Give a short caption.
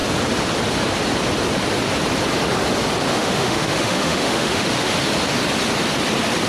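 Mountain waterfall pouring: a steady, unbroken rush of falling water.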